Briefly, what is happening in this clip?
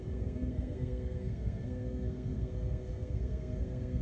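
An MD-80's tail-mounted Pratt & Whitney JT8D turbofans running at takeoff thrust, heard from inside the rear cabin: a loud, steady sound with several steady hums over a deep rumble as the jet accelerates down the runway and lifts off.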